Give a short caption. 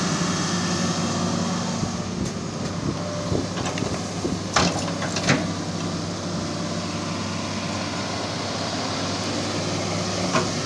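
Tracked hydraulic excavator's diesel engine running steadily as it digs out a ditch, with a few sharp knocks along the way.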